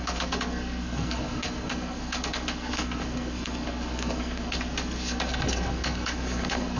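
Steady low hum of a ship's machinery heard below deck, with scattered light clicks and ticks coming irregularly, a few a second.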